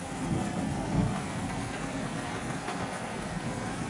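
Thunder rumbling, swelling to its loudest about a second in, over steady rain.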